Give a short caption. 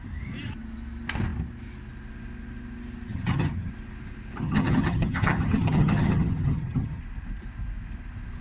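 Dennis Elite 6 bin lorry running at the kerb, its engine and lift hydraulics humming with the pitch stepping up and down as the Terberg lift cycles.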